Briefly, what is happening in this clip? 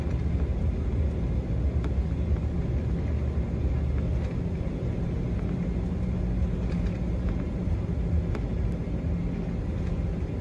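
Cabin noise of a Boeing 777-300ER on its landing run, heard from a window seat beside the GE90 engine: a loud, steady rumble of engines and airframe rolling along the runway.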